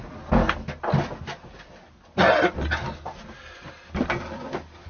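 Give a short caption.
Irregular knocks, clunks and rustling from hands handling a steel heating pipe and a gas-welding torch.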